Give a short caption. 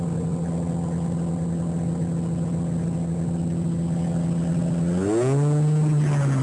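1989 Arctic Cat Jag 340 snowmobile's two-stroke engine running under way.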